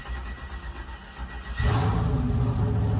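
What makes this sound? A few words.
truck engine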